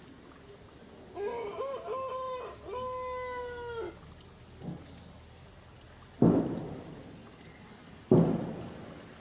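Newborn baby macaque crying: a few short high calls, then one longer call that dips slightly at the end. Later come two sharp thumps, each fading over about a second, and a third at the very end; these are the loudest sounds.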